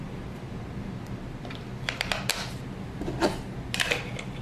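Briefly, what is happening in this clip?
AA batteries being pressed into the plastic battery compartment in the base of a motorized phone mount.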